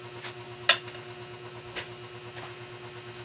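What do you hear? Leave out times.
A few light clinks and taps of small hard objects.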